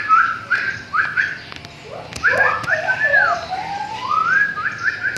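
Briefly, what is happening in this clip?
Clear whistled notes.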